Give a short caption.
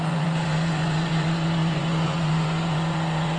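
Modified diesel pickup engines running at high revs under load while pulling a sled.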